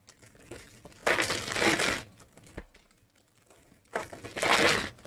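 Trading-card pack wrappers crinkling and tearing in two bursts of about a second each as packs are ripped open.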